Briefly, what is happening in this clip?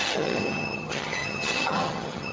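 A stove-grate automatic butt welding machine cycling.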